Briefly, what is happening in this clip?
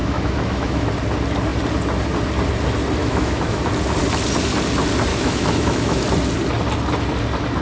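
Takeuchi TB2150 excavator's diesel engine running steadily under working load.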